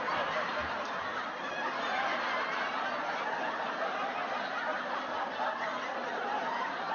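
Many people laughing, a steady wash of laughter with no single voice standing out.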